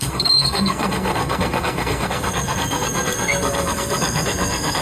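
A tumbler cup turner's small motor slowly rotating an epoxy-coated tumbler, making a steady, even rubbing sound. A brief louder sound comes about half a second in.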